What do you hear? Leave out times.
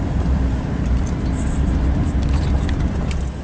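Vehicle driving slowly on a dirt track, heard from inside the cab.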